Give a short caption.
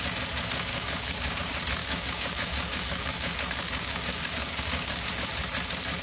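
Teletype Model 26 typewheel page printer running and printing Baudot text: a steady motor hum under the fast, continuous mechanical clatter of the printing mechanism.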